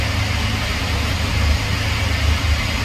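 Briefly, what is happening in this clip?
Helicopter with its main rotor turning on a helipad, heard as a steady, fluttering low rumble, muffled through window glass.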